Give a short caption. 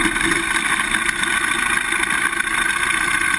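Polaris Outlaw 525 quad's KTM single-cylinder four-stroke engine running under way at speed, over a steady rush of wind and trail noise.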